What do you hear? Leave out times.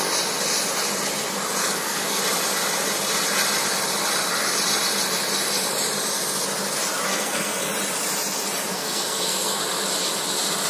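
Helicopter's turbine engine and rotor running steadily: a constant drone with a high whine over it.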